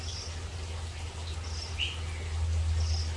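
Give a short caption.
Birds chirping.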